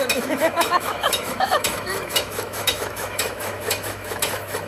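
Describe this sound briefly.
Flywheel chaff cutter chopping green fodder as it is fed in.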